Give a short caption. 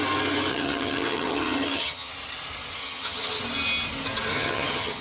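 Handheld angle grinder cutting through a tractor's painted sheet-metal body panel, a steady whine.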